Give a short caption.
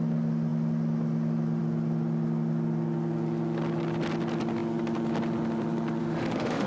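RAF 2000 GTX SE gyroplane's engine and pusher propeller droning steadily in flight, heard from the cockpit.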